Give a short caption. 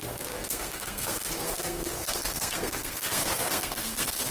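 Silk stole rustling faintly as it is handled and spread out.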